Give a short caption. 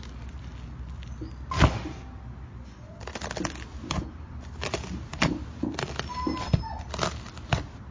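Gold foil laid over slime crinkling and crackling in quick clusters of sharp pops as a metal grid press is pushed down through it, forcing the slime up through the foil.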